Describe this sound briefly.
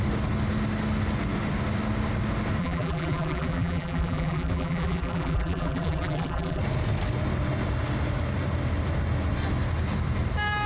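Steady engine and road noise inside a moving vehicle's cabin, the engine tone rising slowly a few times.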